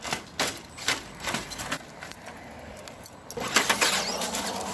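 A run of sharp knocks and clatter in the first two seconds, then a brushed-motor Traxxas Slash 2WD RC truck on a 3S lipo whines up under full throttle about three and a half seconds in, its tyres hissing on asphalt as it pulls its front wheels up.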